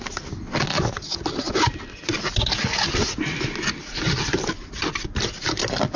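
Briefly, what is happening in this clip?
A cardboard box being opened by hand: flaps scraping, folding and tapping in irregular bursts.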